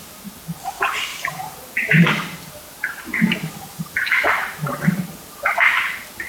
Sound effects > Animals
Woodpecker pecking a tree, and a falling bark. Location: Poland Time: November 2025 Recorder: Zoom H6 - SGH-6 Shotgun Mic Capsule
bark, bird, field-recording, forest, impact, pecking, woodpecker